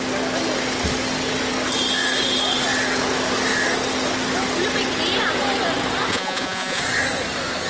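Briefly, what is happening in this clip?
Busy street ambience: people talking around a gateway mixed with passing traffic.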